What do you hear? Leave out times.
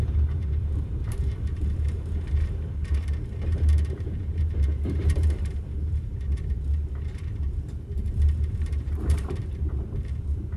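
Passenger train running, heard from inside the carriage: a steady low rumble with scattered clicks and knocks.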